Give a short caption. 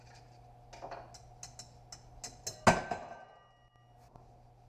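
Steel parts of a 68RFE automatic transmission's output drum and planetary gearset being handled and pulled apart: light clinks.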